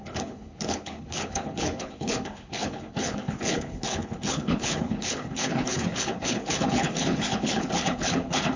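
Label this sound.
ratchet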